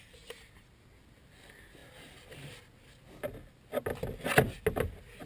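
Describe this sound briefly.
Plastic knocking and scraping as a replacement blower motor with its squirrel-cage fan is worked by hand into the plastic blower housing.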